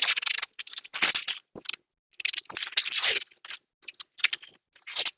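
Irregular short scuffs, rustles and clicks of a person moving about and handling a tool, with brief silent gaps between them.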